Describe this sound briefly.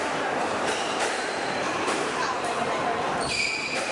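Squash ball smacking off racket, front wall and wooden floor in scattered knocks, with short high squeaks of court shoes on the wooden floor. Throughout there is a steady background chatter of voices in a large, echoing hall.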